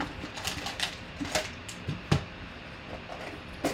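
A white cardboard mailer box being opened and handled by hand: light scraping of the flaps and inner box, with scattered small clicks and taps, the sharpest a little past two seconds and just before the end.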